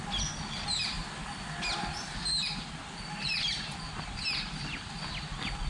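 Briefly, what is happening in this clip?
Small birds chirping: many short, quick falling chirps scattered through, over a low rumbling background.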